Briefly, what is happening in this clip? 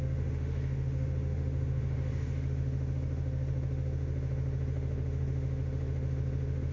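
2009 Orion VII Next Generation hybrid bus.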